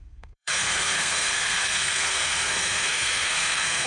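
Handheld hair dryer blowing with a steady, even rush of air. It starts abruptly about half a second in, after a moment of quiet.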